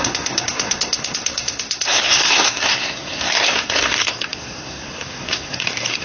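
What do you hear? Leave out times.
Water poured from a glass measuring cup into a stainless steel pot. After a short pause comes a fast run of clicks, typical of a gas stove igniter, before a steady hiss from the lit burner under the pot. Bursts of rustling and light knocks follow as the instant noodles are handled.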